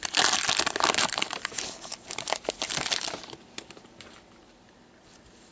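Trading card pack wrapper crinkling and crackling as it is handled. The crinkling is dense for about three and a half seconds, then thins to a few scattered crackles.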